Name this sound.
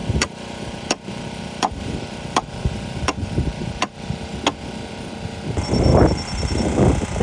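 sledgehammer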